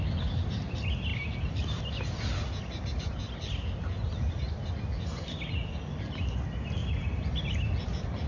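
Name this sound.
birds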